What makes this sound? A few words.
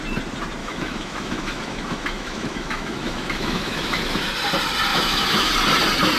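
steam train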